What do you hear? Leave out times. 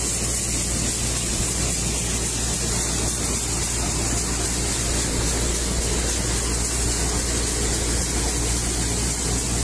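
Chickpea thresher running steadily: a loud, even mechanical drone with a hiss over it as the machine threshes and throws out grain.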